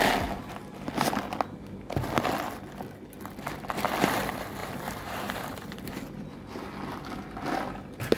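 Plastic bag of dry cat food crinkling and rustling in irregular bursts as kibble is poured out onto a table, with scattered clicks of falling pellets.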